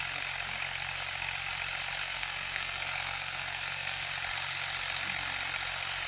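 Al-Ghazi 65 hp tractor's diesel engine running steadily under load as it pulls a disc harrow through dry tilled soil: a low, even drone.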